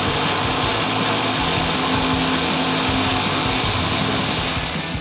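Power tool spinning a 12 mm socket on an extension to back out a cooler bracket bolt. It runs steadily for about five and a half seconds, starting abruptly and trailing off near the end.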